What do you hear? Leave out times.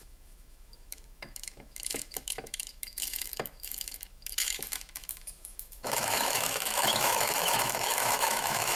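Small metal clinks and scrapes of coffee cezves and a spoon on a sand coffee-heater tray as ground coffee is spooned out.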